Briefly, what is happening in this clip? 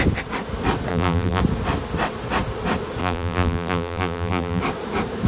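Beekeeper's bellows smoker puffing, a hissing rush of air and smoke blown over the open hive frames.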